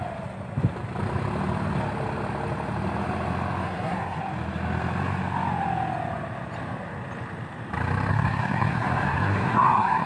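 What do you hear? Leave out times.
Komatsu PC120-5 excavator working, its diesel engine running steadily, with several brief falling whines.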